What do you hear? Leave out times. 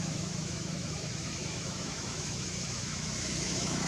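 Steady, loud background rumble with a hiss over it, holding level throughout.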